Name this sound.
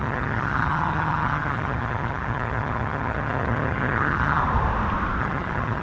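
wind and river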